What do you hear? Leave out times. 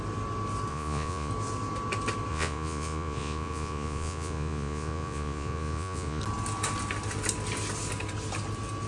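Steady machine hum of a shop's refrigerated display coolers, with a faint steady high tone over it and scattered light clicks and knocks.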